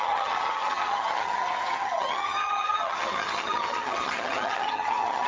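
Audience applauding and cheering after a spoken-word poem, with repeated whistles that rise and fall in pitch over the clapping.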